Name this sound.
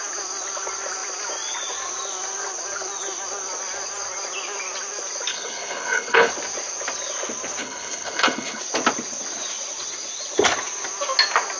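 insects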